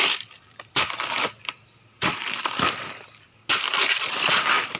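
A large knife hacks into a banana plant's fibrous pseudostem and its outer sheaths are split and torn away. There are about five sharp strikes roughly a second apart, each followed by crunching and ripping, with the longest tearing stretch near the end.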